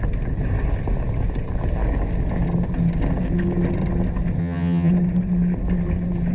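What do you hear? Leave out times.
Steady loud rush of water and wind from a Hobie Cat 16 catamaran sailing fast, with a low hum that fades in and out.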